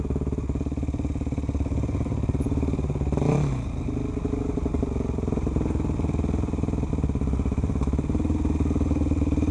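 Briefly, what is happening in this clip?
Yamaha enduro motorcycle engine running steadily at a low, even speed.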